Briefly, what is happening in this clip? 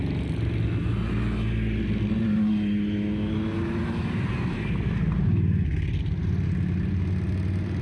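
A stream of motorcycles riding past one after another.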